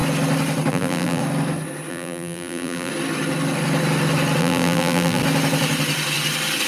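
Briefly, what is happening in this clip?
Wood lathe running with a steady motor hum while a gouge cuts across the face of a spinning wooden blank, a rough scraping rush of the cut laid over the hum.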